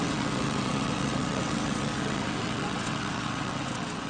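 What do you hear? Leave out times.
A steady low engine hum.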